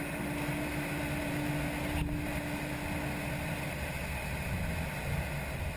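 Cessna 172's piston engine running at low power as the plane rolls along the pavement after landing. A steady single tone sounds over it and stops about three and a half seconds in.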